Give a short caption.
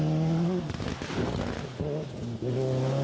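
Rally car's turbocharged Mitsubishi 4G63 four-cylinder engine driven hard on gravel: the engine note climbs again and again and drops back at each gear change or lift.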